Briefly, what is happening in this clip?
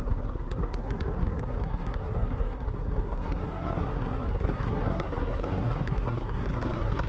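KTM motorcycle engine running while riding.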